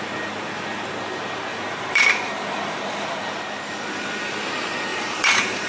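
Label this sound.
baseball bat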